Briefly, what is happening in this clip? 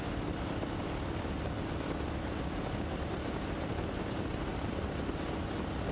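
Boeing Stearman biplane's radial engine and propeller running steadily in flight, mixed with a constant rush of wind through the open cockpit.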